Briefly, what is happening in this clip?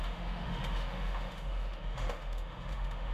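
1998 Subaru Impreza 2.5 RS rally car at stage speed: its flat-four engine runs hard under load with revs rising and falling, while gravel clatters and cracks against the underbody throughout.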